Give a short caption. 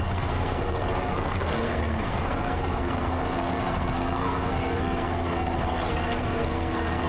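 Inflatable inshore lifeboat's outboard motor idling steadily, a low hum with an even drone over it.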